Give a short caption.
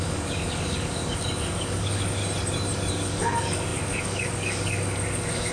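Outdoor ambience: birds chirping on and off.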